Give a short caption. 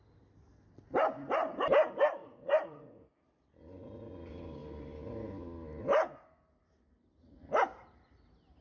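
Pet dog barking at grey langur monkeys in repeated bursts of several sharp barks, with long, drawn-out growls between the bursts: a guard dog's alarm at monkeys close to the house.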